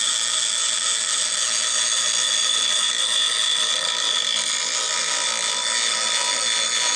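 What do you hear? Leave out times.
Bench grinder grinding a small steel piece held in locking pliers against the wheel.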